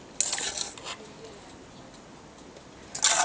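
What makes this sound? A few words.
kitchen bowl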